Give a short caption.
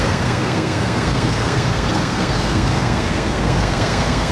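Steady wash of water and wind, with a low rumble underneath, as a motor yacht runs past throwing a bow wave.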